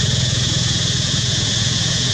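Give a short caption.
Steady outdoor background noise: a high, even drone over a low rumble.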